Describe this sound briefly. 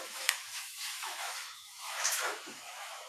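Pages of a well-worn book being leafed through by hand.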